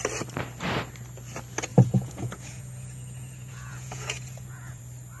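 A sharp knock about one and a half seconds in, among a few lighter clatters. Later, crows caw several times in short calls.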